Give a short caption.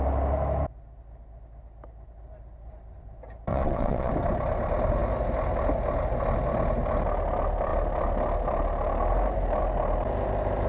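GAZ-66 truck engine running loud and steady, in edited clips.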